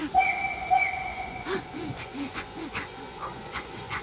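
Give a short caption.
Steam locomotive standing at a platform.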